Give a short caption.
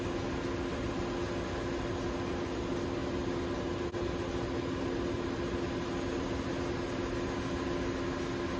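Steady ship's engine-room machinery noise: a constant low drone with two steady tones under an even hiss of running plant and ventilation.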